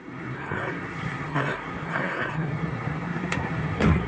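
A pickup truck's engine running as it pulls in and stops, with brief high brake squeals. Near the end a click, then a sharp knock as its door swings open against the neighbouring car.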